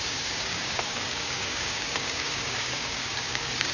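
Chicken sizzling on an open-pit grill grate over a wood fire, a steady hiss with a few faint crackles and pops from the burning wood. A low steady hum runs underneath.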